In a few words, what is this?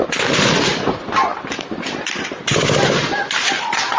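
gunfire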